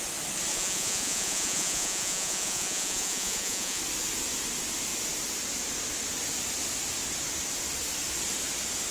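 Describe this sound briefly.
Waterfall and white-water mountain stream rushing, a loud, steady hiss.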